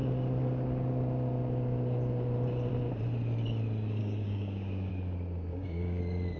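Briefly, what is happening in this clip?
Motorcycle engine running steadily at cruising speed, heard from on board the bike, with a thin high whistle over it that the riders attribute to their Triumph.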